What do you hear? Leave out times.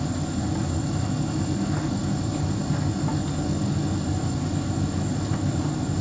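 Hotpoint heat pump tumble dryer running steadily, with a low hum from the drum, fan and compressor and a few faint ticks.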